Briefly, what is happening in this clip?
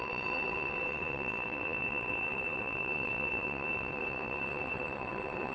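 Freight cars of a mixed manifest train rolling by on curved track. The wheels squeal steadily in several high tones that shift and overlap over the rumble of the passing cars.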